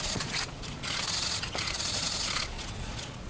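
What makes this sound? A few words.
camera shutter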